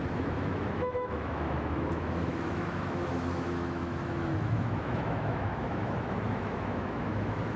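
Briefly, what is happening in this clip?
Steady city street traffic noise: cars running and passing, with a few short pitched tones rising above it.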